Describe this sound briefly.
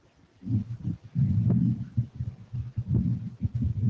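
Microphone handling noise: low thumps and rubbing as a microphone is handled and set up, with two sharp clicks.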